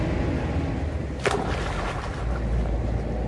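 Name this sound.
water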